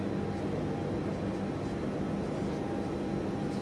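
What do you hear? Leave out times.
Steady background hum and rush of a large aircraft maintenance hangar, a continuous machinery noise with a few faint steady tones and no distinct events.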